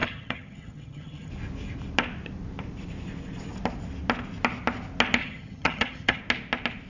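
Chalk writing on a chalkboard: irregular sharp taps and short scrapes as each letter is stroked on, over a low steady hum.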